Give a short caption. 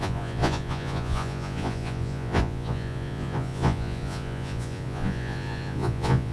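Plastic casing of an all-in-one PC being pressed and handled during reassembly: scattered sharp clicks and knocks of plastic.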